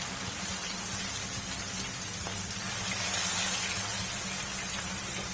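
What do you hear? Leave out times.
Marinated chicken leg pieces sizzling in hot oil in a frying pan.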